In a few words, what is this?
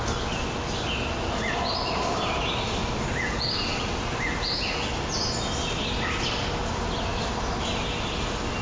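bird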